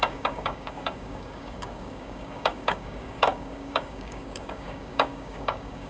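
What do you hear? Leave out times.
Light, irregular clicks and ticks from hands working a fly at the tying vise, wrapping thread over foam on the hook: about a dozen small taps, some in quick clusters, over a faint steady hum.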